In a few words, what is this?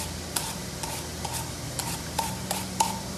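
vegetable peeler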